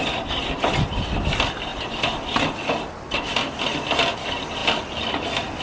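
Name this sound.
grill brush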